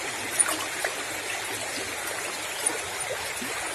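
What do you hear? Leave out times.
Shallow river running steadily over stones and gravel.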